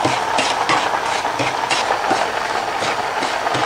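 Wooden spatula stirring and scraping semolina (rava) in a frying pan, making light, irregular taps and scrapes two or three times a second.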